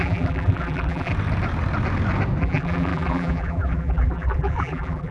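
A flock of mallard ducks quacking, with many short calls overlapping into a steady chatter that thins a little after about three and a half seconds.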